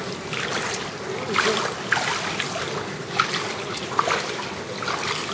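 Floodwater swishing and trickling around the legs of someone wading slowly through shin-deep water, with a few light splashes from the steps.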